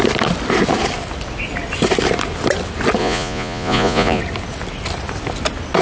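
Clear plastic jar being handled and tipped over a steel bowl as its white feed is shaken out: irregular clicks, taps and rustles in short clusters.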